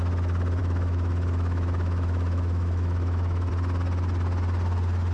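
Light helicopter's engine and rotor drone heard from inside the doors-off cockpit: a loud, steady low hum with a few steady higher tones, as it hovers just above a concrete pad.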